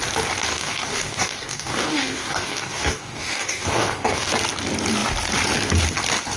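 Plastic courier mailer and foil bubble wrap crinkling and rustling in quick, irregular crackles as a wrapped bottle is pulled out of the bag by hand. One louder knock comes about five and a half seconds in.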